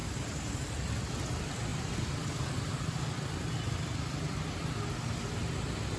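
Steady low rumble of street traffic: cars and motorcycles running along the street.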